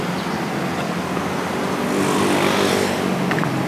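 City street traffic with a motorcycle engine passing close by, its hum growing louder in the middle and easing off near the end.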